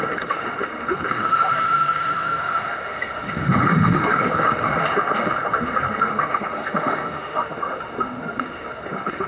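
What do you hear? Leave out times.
Scuba diver breathing underwater through a regulator: a short hiss of inhalation through the demand valve.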